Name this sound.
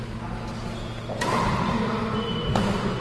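badminton racket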